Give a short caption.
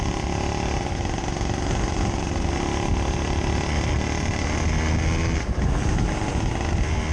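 Small motorcycle engine running steadily while riding along a dirt track.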